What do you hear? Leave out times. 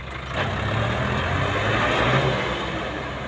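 Sonalika DI 60 RX tractor's diesel engine labouring under load as it hauls a loaded trailer through loose dirt.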